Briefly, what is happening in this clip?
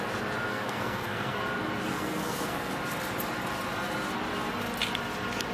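A steady mechanical drone with a low hum and a few held tones, with a couple of faint light ticks.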